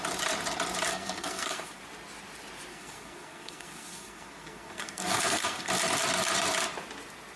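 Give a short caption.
Hightex 768-273 two-needle post-bed compound-feed industrial sewing machine stitching fabric in stop-start runs.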